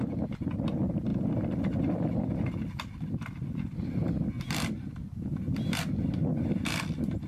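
Steady wind rumble on the microphone, with scattered clicks and about three short, hissing bursts in the second half from pit crew tools working on the dirt bike's wheels.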